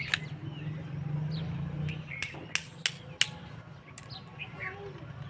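Screwdriver tip striking the plastic diaphragm of a stethoscope chest piece: several sharp clicks, bunched around the middle, as the diaphragm is punctured and torn. Birds chirping in the background.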